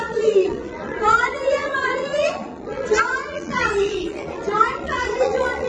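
Several young children chattering and calling out, their high voices running on without a break.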